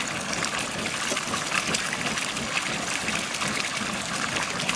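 Open wood fire of small sticks crackling and hissing steadily under a cooking pan, with frequent small snaps.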